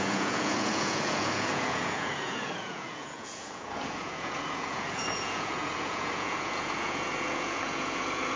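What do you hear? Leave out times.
A side-loading garbage truck's engine and hydraulics running throughout.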